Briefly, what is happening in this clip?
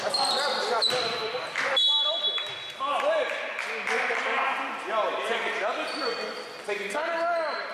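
A basketball being dribbled on a gym court amid players' shouts, with short high-pitched sneaker squeaks, all echoing in a large gym.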